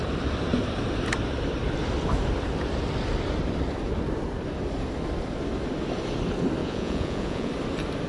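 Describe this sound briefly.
Sea surf washing steadily against shoreline rocks, with wind blowing on the microphone.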